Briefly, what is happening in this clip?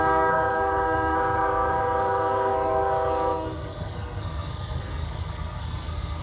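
Norfolk Southern diesel locomotive horn sounding the grade-crossing signal, long, long, short, long, over a low engine rumble from the approaching train.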